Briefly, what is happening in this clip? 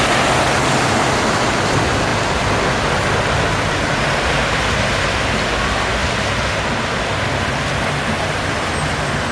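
Steady rushing and splashing of cars driving through deep floodwater on a flooded road.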